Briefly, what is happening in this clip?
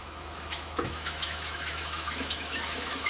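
A battered frozen Snickers bar deep-frying in hot oil: a sizzle with crackling and spitting.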